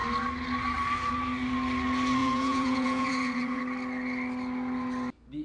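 Jaguar F-Type spinning donuts: the engine held at a steady high rev while the rear tyres squeal and skid. It starts abruptly and cuts off suddenly about four and a half seconds in.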